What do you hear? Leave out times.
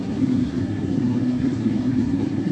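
Inside a moving Irish Rail Mk4 intercity carriage: a steady low rumble of the train running on the track, with scattered clicks and rattles.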